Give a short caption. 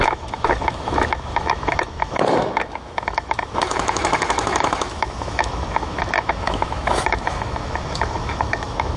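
Airsoft guns firing: scattered single shots and short bursts throughout.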